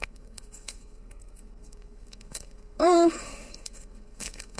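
Scissors snipping open a small packet: a few sharp, separate snips. A short hummed vocal sound, about three seconds in, is louder than the snips.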